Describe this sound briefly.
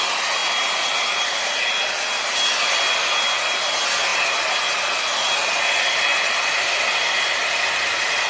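L'ange Max Volume hot air brush running steadily on her hair: the rush of blown air with a high, steady motor whine over it, swelling a little now and then as the brush is moved.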